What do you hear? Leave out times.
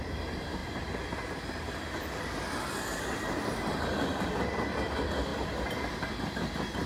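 Freight train cars rolling past, steel wheels rumbling and clacking over the rails with a thin high wheel squeal above.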